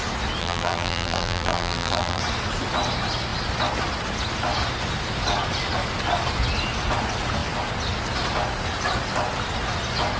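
Many short bird chirps and calls, several a second, over a steady low hum.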